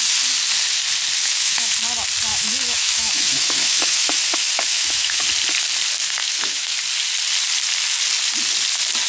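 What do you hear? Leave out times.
Marinated chicken pieces sizzling and frying steadily in a frying pan over a wood fire.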